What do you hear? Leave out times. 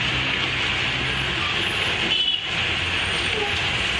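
City bus engine running as it drives through busy street traffic, heard from inside the bus.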